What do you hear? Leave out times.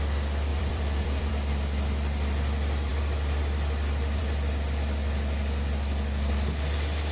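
Large band sawmill's drive running steadily with a loud, low hum while a log is positioned on the carriage, not yet cutting.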